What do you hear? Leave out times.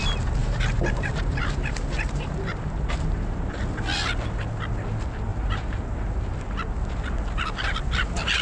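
A flock of gulls calling.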